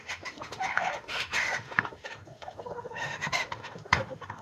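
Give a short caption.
Bantam chickens clucking and calling.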